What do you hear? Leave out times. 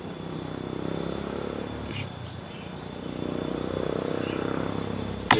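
Sharp cracks of a Canon 737 'uklik' air rifle firing.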